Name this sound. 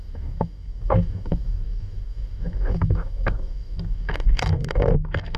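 kayak paddle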